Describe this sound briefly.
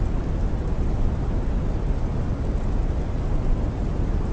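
Steady, low, rumbling noise like a heavy rainstorm, the continuous masking background of a subliminal audio track.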